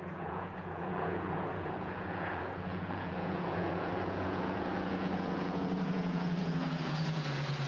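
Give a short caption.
The piston engines of a formation of four Supermarine Spitfires (Rolls-Royce Merlins) droning overhead.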